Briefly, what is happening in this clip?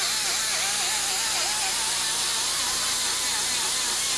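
High-speed die grinder with a carbide burr cutting into an aluminium Harley-Davidson Evolution cylinder head, roughing out the combustion chamber to a hemispherical shape. A steady hissing whine whose pitch wavers continually as the burr bites into the metal.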